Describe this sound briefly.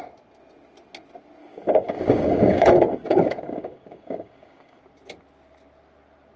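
Handling noises inside a light aircraft's cockpit with the engine off.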